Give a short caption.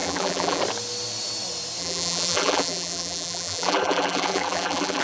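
Bissell upright vacuum running on shag carpet, picked up close by a microphone on the vacuum: a steady motor hum and whine, with repeated stretches of rattling as eraser and rubber pieces are sucked up through the brushroll, and the motor's pitch bending as the vacuum is pushed and pulled.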